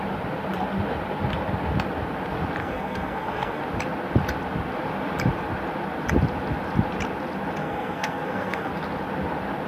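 Eating by hand from a steel plate: small wet clicks and soft thumps as fingers mix and scoop rice and curry, with chewing, over a steady background hum and hiss.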